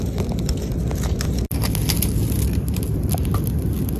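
Dry twigs catching fire and crackling, with irregular sharp pops over a steady low rumble. The sound drops out briefly about one and a half seconds in, then the crackling carries on.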